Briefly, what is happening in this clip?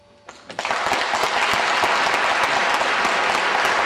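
The faint tail of the symphonic band's final held note.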